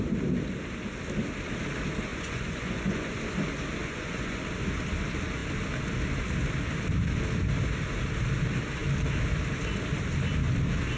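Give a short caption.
Steady rain falling during a thunderstorm.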